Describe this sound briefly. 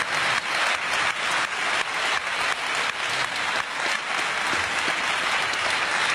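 Concert audience applauding, the clapping breaking out all at once and continuing as a steady, dense ovation.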